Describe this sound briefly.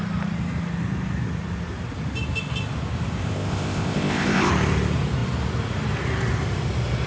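Street traffic of motor scooters and cars driving past, a steady engine rumble and hum.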